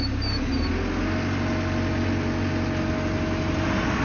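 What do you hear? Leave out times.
Gehl skid steer's diesel engine running as the machine works a pile of rock dust.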